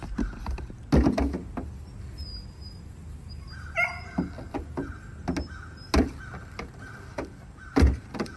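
A goat's hooves knocking and clattering on the metal hood of a BMW convertible: a series of sharp, irregular knocks, the loudest about a second in and again near eight seconds. A brief animal call sounds about four seconds in.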